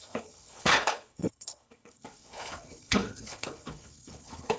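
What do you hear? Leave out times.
Irregular metal clanks and knocks from hand work under a car: tools and parts knocking against the underbody.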